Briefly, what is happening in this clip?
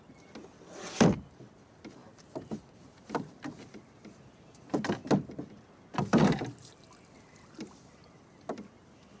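Knocks and thumps against a small fishing boat's hull as gear is moved about.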